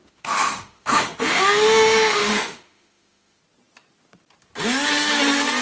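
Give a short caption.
Hand-held immersion blender puréeing fruit and yogurt in a plastic jug. It gives a short burst.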